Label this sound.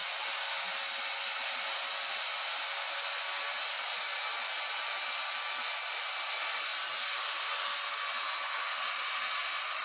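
electric motor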